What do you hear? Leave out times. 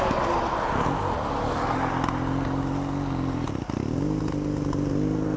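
Motorcycle engine running under way with wind rush.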